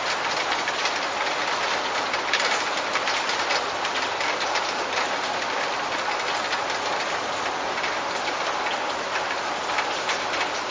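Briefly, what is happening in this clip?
Steady rain falling, with drops pattering on a surface and scattered sharper ticks.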